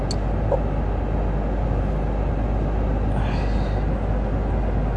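Steady low rumble with hiss on top. A sharp click comes about a third of a second in, and a faint short tone just under a second in.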